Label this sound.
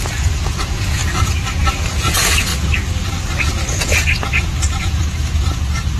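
animal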